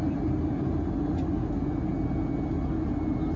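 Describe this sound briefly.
Steady cabin noise inside a Boeing 757-300 in flight, heard from a window seat beside the engine: a constant low rumble of the engine and the airflow over the fuselage, at an even level.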